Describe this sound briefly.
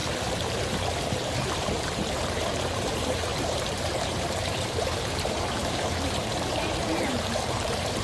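Small waterfall spilling over rocks into a koi pond: steady trickling and splashing water.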